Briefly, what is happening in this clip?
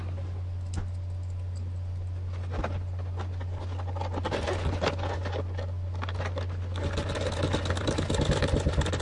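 Small screws being driven into hard plastic RC body parts with a hand hex driver, with scattered clicks and scraping as the plastic pieces are handled, over a steady low hum.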